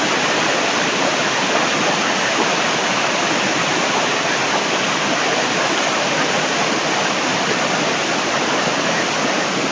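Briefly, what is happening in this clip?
Swollen, muddy river in flood rushing over rocks and debris: a steady, even rush of water that holds at the same level throughout.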